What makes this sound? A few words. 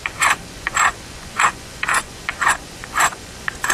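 flint abrading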